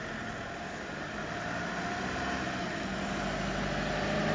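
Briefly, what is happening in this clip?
Outdoor sound at a road-accident scene in short cut-together shots.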